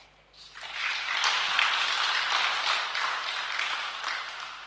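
Audience applauding: many hands clapping together, starting just under a second in and dying away near the end.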